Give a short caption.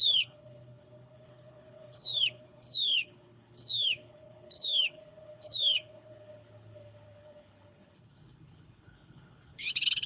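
A cucak kinoi (blue-masked leafbird) sings rapid-fire 'tembakan' notes.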